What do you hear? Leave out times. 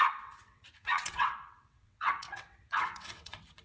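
West Highland white terrier barking over and over in short, sharp barks, singly and in quick runs of two or three with brief pauses between, the last few fainter. It is barking for its owner to come inside.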